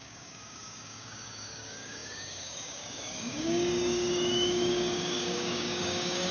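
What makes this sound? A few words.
CNC router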